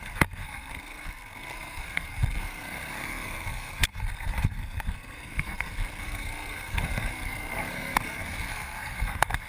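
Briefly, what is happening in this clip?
Yamaha WR450F's single-cylinder four-stroke engine revving up and down as the dirt bike is ridden hard over an off-road course.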